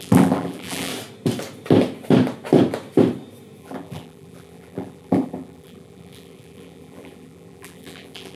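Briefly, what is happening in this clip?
Plastic plant pots knocking against a tabletop while compost is filled and firmed around a tomato seedling.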